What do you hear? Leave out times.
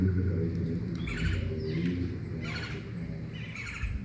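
Birds calling.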